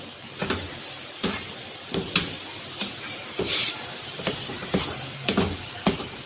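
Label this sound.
spatula stirring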